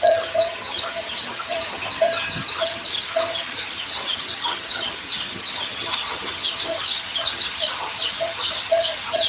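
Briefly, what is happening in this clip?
Chicks cheeping in a rapid, continuous stream of short, high, falling peeps, with lower clucking repeating beneath them.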